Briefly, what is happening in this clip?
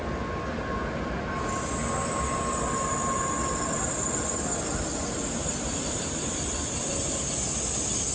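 N700-series Tokaido Shinkansen trains running through the station: a steady rushing noise with a strong high hiss on top.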